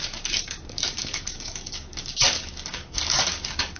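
Foil wrapper of a Panini Donruss Optic football card pack being twisted and torn open by hand, crinkling and tearing in irregular bursts.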